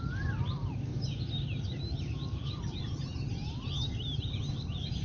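Birds chirping: a dense twitter of short high chirps throughout, with a lower whistled note that rises and falls coming in several times, over a steady low background rumble.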